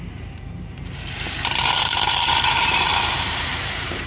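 Soybeans poured from a bowl into the metal test cylinder of a grain moisture meter: a steady rattling pour that starts suddenly about one and a half seconds in and slowly fades.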